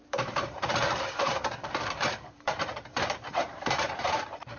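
Spatula scraping and knocking against a frying pan in a rapid, irregular run of loud scrapes and clatters while a stuck pancake is worked loose; it stops just before the end.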